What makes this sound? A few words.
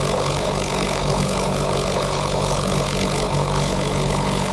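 pump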